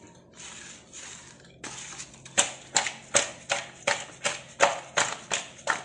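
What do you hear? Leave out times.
Spices being mixed by hand on a stainless steel plate, with soft scrapes and a few sharp clinks of steel dishware.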